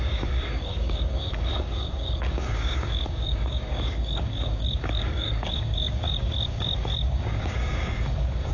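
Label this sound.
insect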